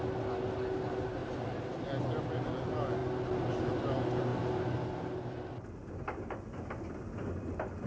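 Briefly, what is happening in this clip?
Metro train running, heard from inside the car with passengers' voices.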